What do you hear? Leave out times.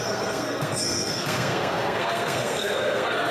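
Echoing gym sound of a basketball game: players' voices and shouts ringing in a large hall, with a basketball bouncing on the hardwood floor, over a steady low hum.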